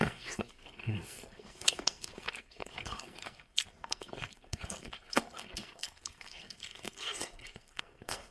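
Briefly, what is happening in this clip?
Close-miked open-mouth chewing and lip smacking as a baked chicken quarter is bitten and the meat torn off. Dense, irregular wet clicks and small crunches.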